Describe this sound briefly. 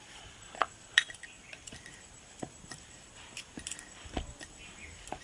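Stainless-steel rolling pin rolling out paratha dough on a board, giving irregular sharp clicks and knocks as the pin shifts and bumps against the board.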